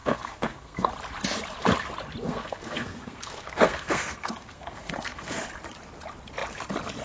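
Lake water splashing and slapping in irregular small bursts as a Lagotto Romagnolo swims alongside a wooden pier.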